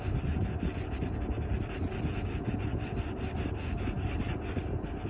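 Graphite pencil shading on sketchbook paper: a steady run of quick, short scratchy strokes.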